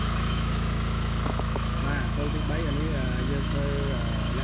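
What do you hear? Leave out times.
Walk-behind two-wheel tractor engine running steadily while it drives a rotary soil-hilling attachment.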